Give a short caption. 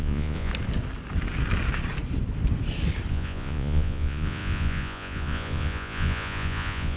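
Wind buffeting a handlebar-mounted action camera's microphone as a Pivot Firebird mountain bike rolls fast down a dirt and rocky trail, with tyre noise on the ground and scattered sharp clicks and rattles from the bike over rocks.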